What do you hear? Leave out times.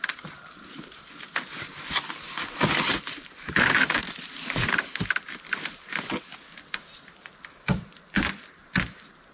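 A plastic sled scraping and knocking over thin lake ice as a man poles himself out in it, with irregular sharp knocks and cracks as the pole jabs the ice.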